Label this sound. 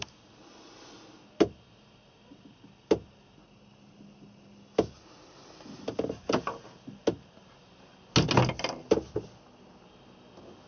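door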